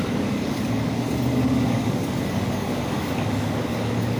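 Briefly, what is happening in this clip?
A motor vehicle engine running steadily with an even low hum.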